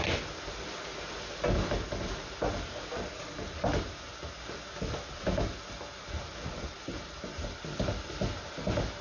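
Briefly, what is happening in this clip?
Wooden spatula stirring turkey mince and onions in a frying pan, knocking softly against the pan over a faint sizzle.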